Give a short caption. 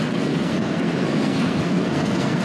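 R160B subway train heard from inside the car, a steady running noise of wheels on rails, as it comes into a station on elevated track.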